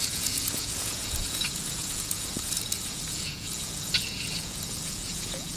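Spinning reel being wound in while a fish is brought up, giving faint, irregular clicking with a few small knocks, over a steady low rumble and hiss.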